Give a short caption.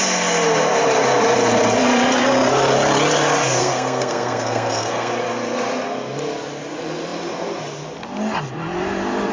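Renault 5 slalom car's engine revving hard.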